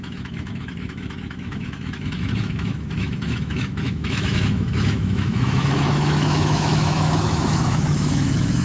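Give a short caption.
Engines of a Ford F-250 Highboy pickup and a blue muscle car in a side-by-side drag race.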